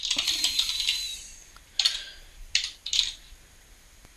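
Typing on a computer keyboard: a scattering of irregular keystrokes.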